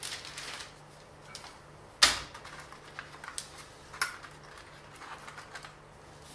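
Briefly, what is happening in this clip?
Handling noises of a flexible ruler and paper on a workbench: paper rustling and light taps.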